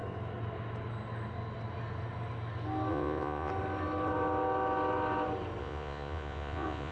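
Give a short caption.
Air horn of an approaching CSX freight train's lead GE diesel locomotive sounding a multi-tone chord.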